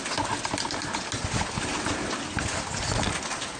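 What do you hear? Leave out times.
A raccoon eating, chewing and smacking on its food: a string of irregular soft clicks and crunches.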